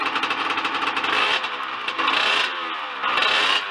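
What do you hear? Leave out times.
Small two-stroke trail-motorcycle engine running, just started by spinning it with an electric drill.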